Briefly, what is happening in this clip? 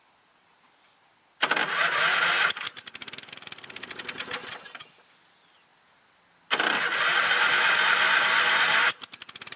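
Lawn Chief riding mower's 11 hp Briggs & Stratton flathead engine being cold-started.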